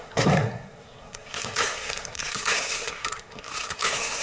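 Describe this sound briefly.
Black rotary desk telephone being operated to place a call.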